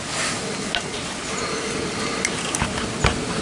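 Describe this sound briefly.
A few sharp clicks and knocks close to the microphone, irregularly spaced.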